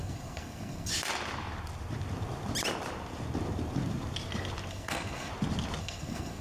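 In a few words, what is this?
whip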